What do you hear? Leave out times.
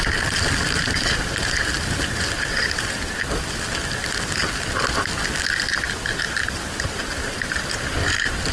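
Ice-climbing gear working on snow-covered ice: irregular clicks, taps and scrapes of ice-axe picks and crampons against hard frozen snow and ice, mixed with rustling of climbing clothing.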